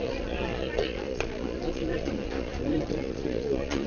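Spectators chattering in the background at an outdoor ballfield, with a few sharp clicks.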